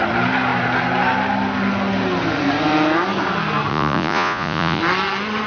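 Small hatchback rally car's engine revving hard through a tight section of a special stage, its pitch climbing and dropping several times as the driver lifts, shifts and accelerates again.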